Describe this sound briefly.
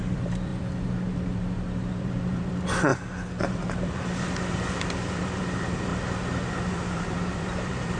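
Car engine running steadily, heard from inside the vehicle as a low, even hum.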